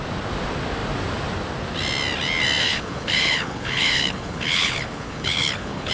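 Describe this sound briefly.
Surf breaking and washing over rocks with a steady rush. Over it a red-billed gull calls again and again.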